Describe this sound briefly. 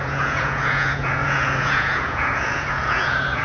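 Crows cawing at their roost, many calls coming one after another without a steady rhythm, some overlapping.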